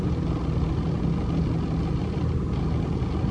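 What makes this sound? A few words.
drink can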